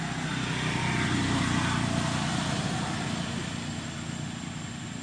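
Engine rumble of a motor vehicle going past, growing louder a second or two in and then slowly fading.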